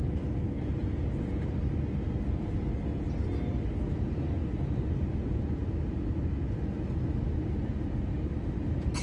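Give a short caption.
Steady roar inside the cabin of an Airbus A320-233 in flight, from its IAE V2500 turbofan engines and the airflow, deep and even throughout.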